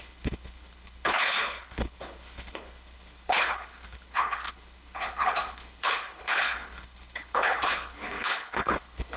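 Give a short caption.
Irregular metallic clinks, knocks and scrapes from hand tools and an aluminum extrusion rail being handled and adjusted on a work table. Among them is a T-handle hex key being worked and set down.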